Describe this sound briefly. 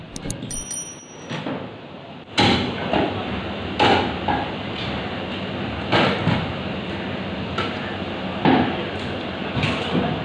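Meat cleavers chopping goat meat on wooden log chopping blocks: irregular heavy chops, several butchers working at once.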